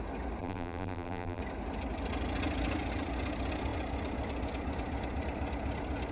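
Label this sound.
diesel locomotive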